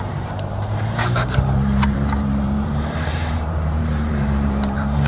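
A low, steady hum with a few faint clicks scattered through it.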